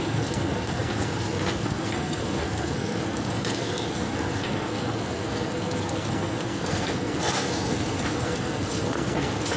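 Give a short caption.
Thick vegetable bhaji sizzling steadily in a frying pan as it is mashed, with a few scattered light knocks of the mashing tool against the pan.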